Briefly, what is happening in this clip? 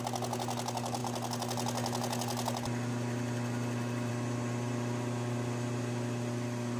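Bridgeport milling machine's end mill cutting the deck of a chainsaw crankcase, a fast, fine chatter over the steady hum of the spindle.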